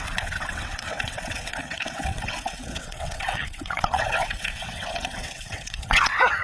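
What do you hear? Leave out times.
Underwater water noise with crackles, picked up by a diver's camera during the ascent.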